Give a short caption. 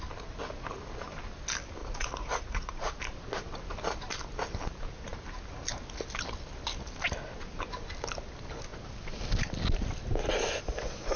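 Close-up eating sounds of rice and curry eaten by hand: wet chewing and lip smacks with many small clicks, and the squelch of fingers mixing rice and gravy.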